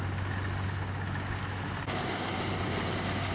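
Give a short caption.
Heavy diesel earthmoving machinery running under load: a deep engine drone that shifts in pitch as it works.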